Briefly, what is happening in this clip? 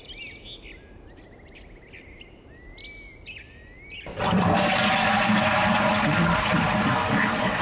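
Birds chirping faintly.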